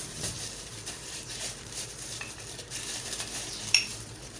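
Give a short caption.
Thin plastic bag crinkling and rustling as hands work it into a drinking glass and fold it over the rim.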